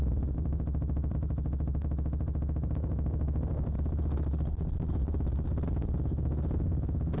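KTM dirt bike engine running at fairly steady revs, heard close up from on the bike, with a few sharp knocks as it rides over the rough trail.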